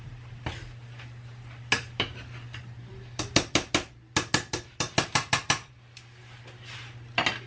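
A metal spoon knocks and scrapes against a stainless steel pot as drained boiled potatoes are stirred over the heat to dry them out. There is a quick run of knocks in the middle, all over a steady low hum.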